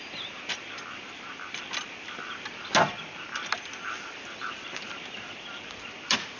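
Awning pole and its clips being fitted to the camper, heard as a few sharp knocks and clicks: the loudest about three seconds in, a lighter click just after, and another knock near the end.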